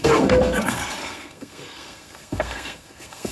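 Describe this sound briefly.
Heavy metal slide-out camp kitchen unit being set down and shifted into place: a series of knocks and scrapes of metal on the cargo floor.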